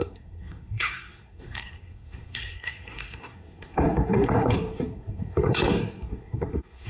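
Kitchen handling sounds as olive oil is poured over raw swordfish fillets on paper towel and the fillets are handled: scattered small clicks and light knocks, then two louder bursts of handling noise about three and a half and five and a half seconds in.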